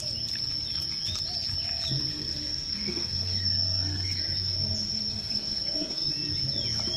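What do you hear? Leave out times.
Steady high-pitched insect trill with scattered bird chirps over it.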